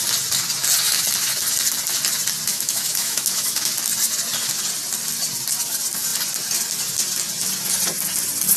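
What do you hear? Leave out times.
Egg frying in hot oil in a wok: a steady sizzle with scattered light clicks of a metal spoon against the pan.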